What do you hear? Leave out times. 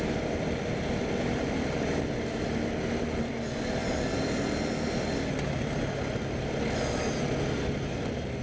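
CFMoto 500A ATV's single-cylinder engine running hard at speed over rough ground, with wind noise on the microphone.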